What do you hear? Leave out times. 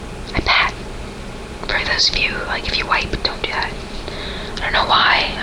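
A woman whispering, in short phrases with brief pauses between them.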